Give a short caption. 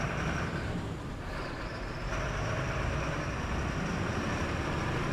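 Mercedes-Benz city bus with a four-cylinder engine, heard from the driver's seat while driving: steady engine and road noise under a thin, high, steady whine.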